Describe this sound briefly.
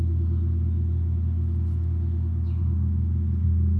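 Large tam-tam gong ringing with a deep, sustained hum that pulses and wavers as its tones beat together, slowly fading.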